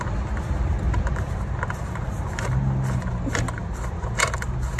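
Irregular metallic clicks of a 10 mm socket wrench loosening the ignition coil bar bolts on a 2.2-litre Ecotec four-cylinder. They bunch together about three seconds in and again near the end, over a low steady rumble.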